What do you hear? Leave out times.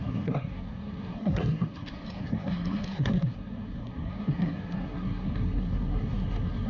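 Suzuki four-stroke outboard motor running with a steady low hum. Several sharp knocks and thumps on the boat's hull come through it.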